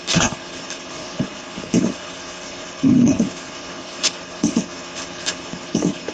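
Scattered clicks from a computer keyboard and mouse, a handful of short, sharp, isolated clicks spaced out over several seconds, with one brief muffled sound just before the middle.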